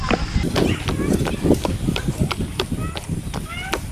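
Footsteps on the wooden planks of a rope suspension bridge: a run of sharp, hollow knocks, about three to four a second.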